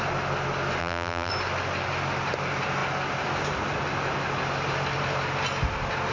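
LB7 Duramax 6.6-litre V8 turbodiesel idling steadily, a low even rumble under a broad hiss, with a single low thump about five and a half seconds in.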